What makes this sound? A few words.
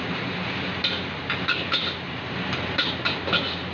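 wok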